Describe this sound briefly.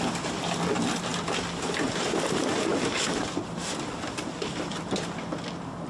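Metal chain clinking and rattling against a cardboard box as it is handled.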